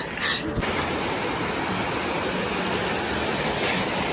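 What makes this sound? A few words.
ocean waves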